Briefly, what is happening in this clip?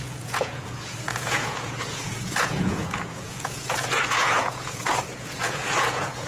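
Dry sand-cement lump being squeezed and crumbled by hand, giving gritty, irregular crunches with loose grains falling into the tub. A steady low hum runs underneath.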